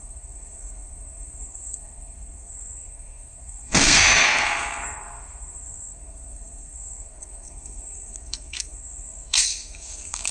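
A .22 rifle fires a single .22 Long Rifle round about three and a half seconds in: one loud shot with a short echoing tail. A single small sharp click follows near the end.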